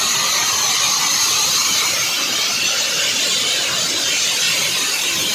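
Waterfall rushing steadily down over rocks.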